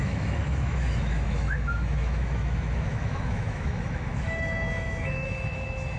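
Interior drone of a moving MAN ND323F double-decker bus: its diesel engine and running gear give a steady low rumble, with road noise heard through the cabin. The rumble eases a little in the second half, and a faint high whine comes in near the end.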